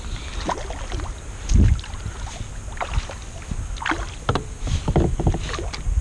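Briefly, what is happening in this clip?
Water splashing and knocking around a plastic kayak as a hooked redfish thrashes at the surface.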